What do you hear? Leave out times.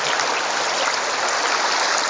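Small, calm sea waves washing against the rocks and concrete tetrapods at the shoreline.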